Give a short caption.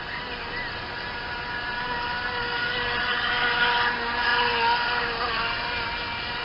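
Radio-controlled model speedboat's motor whining steadily as the boat runs across the water.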